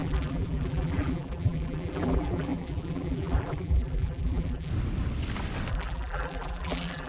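Wind buffeting the microphone of a camera carried by a moving cross-country skier, with skis scraping over the snow and poles planting roughly once a second. The wind rumble eases a little near the end.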